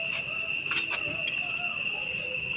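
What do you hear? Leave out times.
Steady night chorus of crickets trilling at several high pitches at once.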